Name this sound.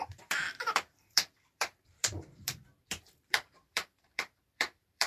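hand clapping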